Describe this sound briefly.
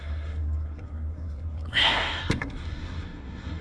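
A freshwater drum splashing at the surface beside a small aluminum boat as it is lifted out.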